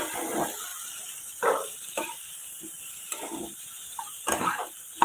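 Diced potato, onion and tomato with ground spices sizzling in oil in a non-stick kadai, a spatula stirring and scraping the pan in several irregular strokes as the masala is roasted (bhuna).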